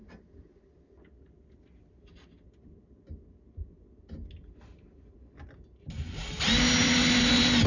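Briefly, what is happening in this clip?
Cordless drill/driver running in two short bursts, putting screws through a metal microwave support bracket into the cabinet's wooden floor. The first burst ends in a brief louder rattle.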